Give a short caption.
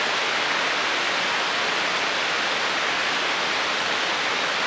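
A steady, even hiss that does not change, with no distinct calls, knocks or other events in it.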